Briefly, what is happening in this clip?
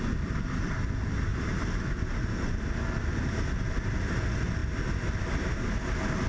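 Snowmobile engine running steadily while the sled drives along a trail, with heavy wind rumble on the helmet-mounted microphone.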